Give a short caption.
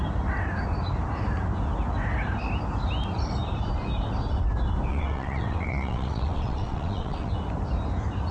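Outdoor birdsong.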